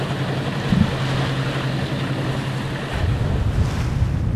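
Wind and sea washing past a sailing yacht under way, over a steady low drone. About three seconds in the drone gives way to an uneven low rumble of wind on the microphone.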